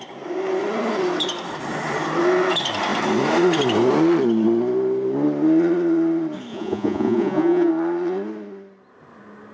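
Rally car engine at high revs, its pitch rising and dropping again and again through gear changes and lifts. About eight and a half seconds in it falls away abruptly to a quieter, steadier engine sound from another rally car.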